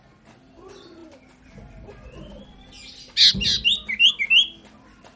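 Sirtu songbird calling, used as a lure call to set a silent caged sirtu singing. Faint chirps lead into a loud harsh burst about three seconds in, then four quick repeated whistled notes.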